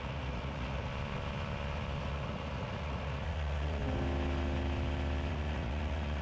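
Quad City Challenger II ultralight's engine and propeller droning steadily in flight, with rushing air noise. About halfway through, the engine note settles into a clearer, steady hum.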